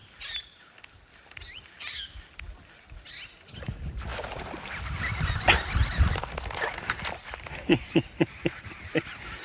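Birds chirping in short calls. About three and a half seconds in, a louder rushing noise with a low rumble takes over, and a few sharp clicks come near the end.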